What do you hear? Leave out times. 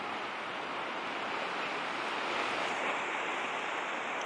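Ocean surf.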